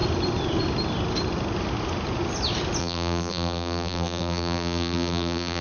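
Outdoor ambience with a steady low background noise, and a bird giving three quick downward-sliding calls about two and a half seconds in.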